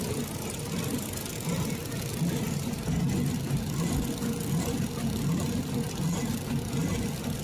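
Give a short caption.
Horizontal flow-wrap packing machine running, its conveyor and sealing mechanism giving a steady mechanical hum with a louder thump now and then.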